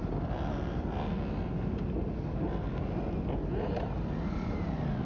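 Several motorcycle engines running, with rising and falling revs, and wind noise on the microphone.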